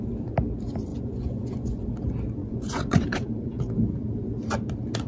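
Topps baseball cards being slid off a stack one at a time by hand: faint papery rubbing with a few short, sharp flicks, most of them in the middle and latter part.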